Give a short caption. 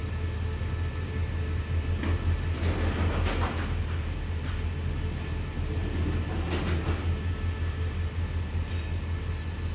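Container freight train's wagons rolling past with a steady low rumble.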